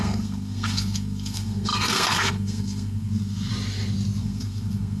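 Wet mint sprigs being lifted from a basin of water and dropped into a metal colander: one short rustling burst about two seconds in and a fainter one near four seconds, over a steady low hum.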